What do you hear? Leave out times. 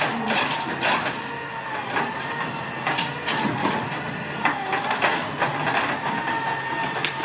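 2016 CNG Autocar ACX garbage truck with a Dadee Scorpion automated side-loader working its arm at the carts: a steady, wavering whine over the running truck, broken by repeated knocks and clatter.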